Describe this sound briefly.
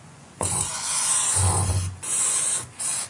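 A stick of charcoal scratching and rubbing across a sheet of paper in many short, uneven strokes with brief pauses between them.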